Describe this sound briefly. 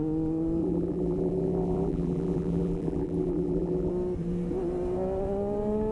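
A loud vehicle engine revs up and down over and over, its pitch rising and falling in slow glides.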